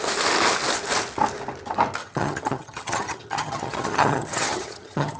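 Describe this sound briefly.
Clear plastic bag crinkling and rustling on and off as a tangle of copper winding wire from a stripped transformer is pushed into it by hand.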